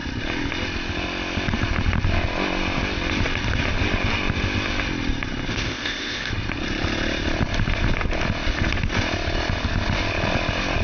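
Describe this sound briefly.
Dirt bike engine running hard while ridden over a rough dirt track, revs swelling and dropping as the rider accelerates and backs off, heard from a camera mounted on the moving bike, with frequent knocks and rattles over the bumps.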